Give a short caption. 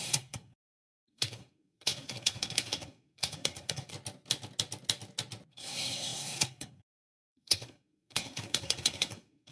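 Typewriter keys striking in quick runs of clicks, with short pauses between the runs.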